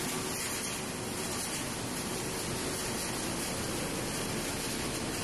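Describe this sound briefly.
Steady, even rushing noise of industrial machinery running.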